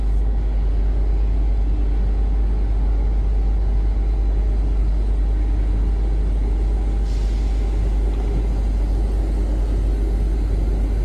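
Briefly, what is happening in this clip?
Rebuilt Merchant Navy class steam locomotive 35018 rolling slowly past.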